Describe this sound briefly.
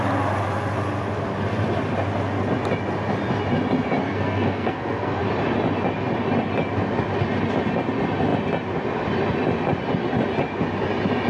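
EMD WDP4B diesel-electric locomotive, with its 16-cylinder two-stroke EMD 710 engine, passing at speed under load, with a steady low engine drone.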